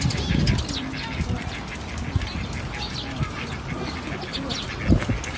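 Sparrows chirping busily in quick, short calls, with a few low thumps; the loudest thump comes about four and a half seconds in.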